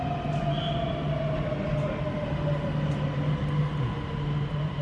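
Interior running noise of an Oresund Line electric train: a steady rail rumble and hum, with an electric whine that falls steadily in pitch.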